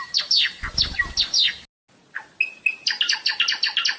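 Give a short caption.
Java sparrow (glatik belong) singing: long runs of rapid, evenly repeated clicking, bell-like notes, some phrases ending in a falling note, broken by a few short pauses.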